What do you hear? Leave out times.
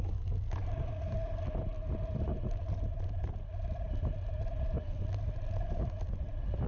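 Electric mountain bike riding over a bumpy dirt singletrack, heard from a camera mounted at the rear: heavy wind rumble on the microphone, with many knocks and rattles from the trail.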